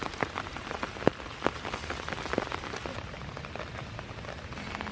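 Steady rain falling: an even patter with scattered sharp taps of single drops, the loudest about one and a half seconds in.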